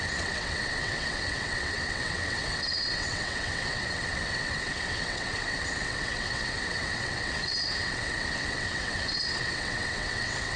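A cricket trilling steadily and without a break. Three brief scrapes stand out over it, about three, seven and a half and nine seconds in.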